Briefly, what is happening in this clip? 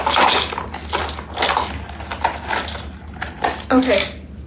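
Keys and a metal chain strap clinking and jingling as a small leather chain bag is handled and packed.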